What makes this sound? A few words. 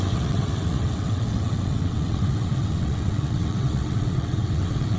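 aircraft engine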